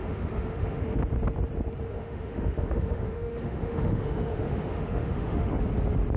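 Gotway (Begode) MSX 84-volt electric unicycle riding at speed: its hub motor whines in a steady tone that rises a little and then falls back as the wheel speeds up and slows. The whine sits over heavy wind rumble on the phone's microphone, with a few sharp knocks from bumps.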